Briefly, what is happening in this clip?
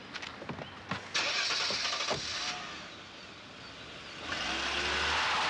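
Mercedes saloon car: a few door thuds.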